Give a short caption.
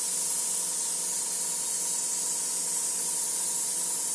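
Airbrush hissing steadily as it sprays paint, with a faint steady hum underneath.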